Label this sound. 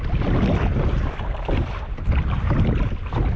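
wind and water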